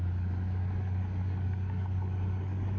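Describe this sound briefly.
Heavy-equipment diesel engine running steadily at a near-constant speed.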